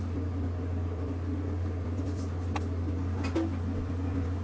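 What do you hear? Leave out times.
Metal spatula clinking and scraping on a flat-top griddle while cheeseburger patties sizzle, over a steady low hum.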